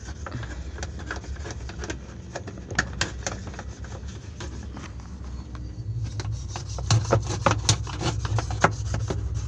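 A brush scrubbing and scraping thick, caked-on grime from the hub inside a top-loading washing machine's drum, giving irregular scratchy strokes and sharp clicks. The strokes get busier and louder from about five and a half seconds in.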